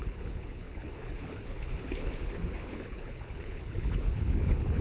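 Wind buffeting the microphone in a rumbling rush, gusting louder near the end, with small waves washing against the riprap rocks of a seawall.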